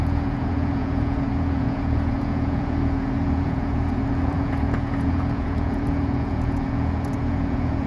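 Networker Turbo diesel multiple unit standing at the platform with its diesel engines idling: a steady hum over a low, even throb.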